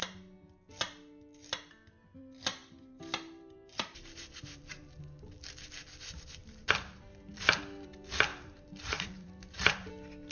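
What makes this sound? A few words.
knife chopping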